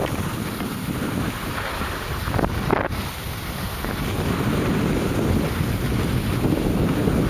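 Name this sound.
wind noise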